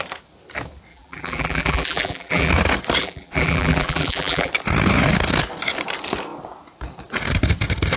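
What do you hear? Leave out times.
A utility-knife blade shaving a bar of dry, painted soap, each stroke a crisp, crunchy scrape.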